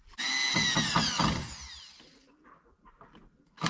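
Power drill running into wood, two bursts: a whine that starts about half a second in and falls in pitch as it fades over about two seconds, then a second burst starting near the end.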